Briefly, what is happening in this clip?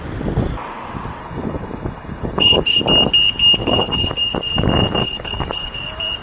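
Signal-controlled road crossing's audible signal.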